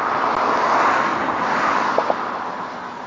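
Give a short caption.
A passing vehicle.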